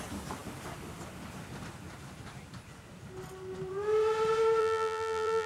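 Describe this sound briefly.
Steam locomotive 52 8139, a German class 52 2-10-0, pulling away with a train, its exhaust beats coming faster as it gathers speed.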